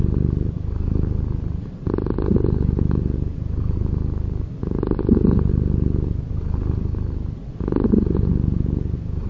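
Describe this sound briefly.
Domestic cat purring steadily.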